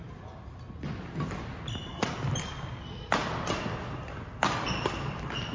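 Badminton rally: racket strings striking a shuttlecock three times, about a second apart, with fainter hits and sneakers squeaking on the court floor between the strokes.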